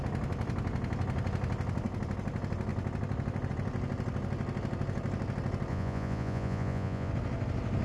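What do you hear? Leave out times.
Eicher 241 tractor's single-cylinder diesel engine running steadily under way, a rapid even chugging of firing strokes.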